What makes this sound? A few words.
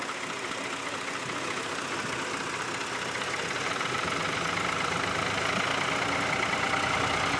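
tractor engine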